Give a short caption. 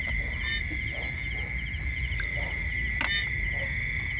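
Night chorus of frogs and insects.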